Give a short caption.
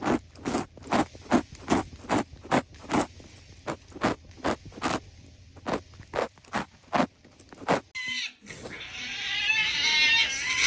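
A white cat sniffing right at the microphone.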